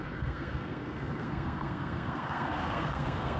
Soundscapes > Urban
voice 13 14-11-2025 car
Car, vehicle, CarInTampere